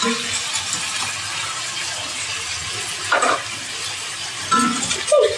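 Cassava slices frying in hot oil in a wok, giving a steady sizzling hiss. A few brief, louder, sharper sounds break over it about three and four and a half seconds in.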